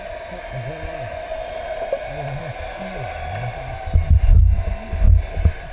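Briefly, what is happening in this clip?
Underwater sound heard through a GoPro Hero 3's waterproof housing: a steady muffled hiss with a faint wavering hum.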